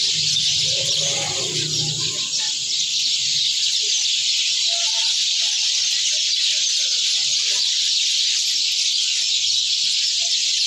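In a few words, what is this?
birds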